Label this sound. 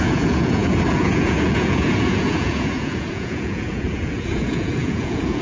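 ocean waves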